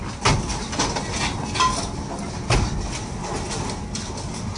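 Metal clanks and knocks as an excavator hoists a wrecked Mitsubishi Fuso truck, two sharp knocks loudest, about half a second in and near three seconds in, over steady background noise.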